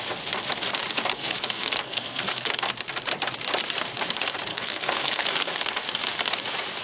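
Hailstones up to about 1.5 cm striking a car's roof and windscreen, heard inside the cabin, over heavy rain. A dense, unbroken clatter of sharp hits.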